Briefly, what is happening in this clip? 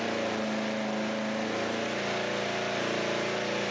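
Buggy powered by a Suzuki GSX-R750 four-cylinder motorcycle engine, running and revving.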